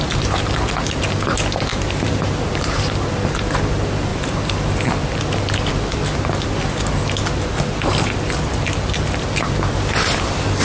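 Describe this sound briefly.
Pekingese puppy licking and smacking at a puree treat squeezed from a tube: a quick irregular run of small wet tongue clicks and lip-smacks.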